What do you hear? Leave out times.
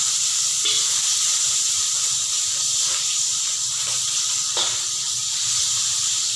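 Squid pieces sizzling in hot oil in an aluminium wok, a steady hiss, with now and then a short click or scrape of a metal spatula stirring them.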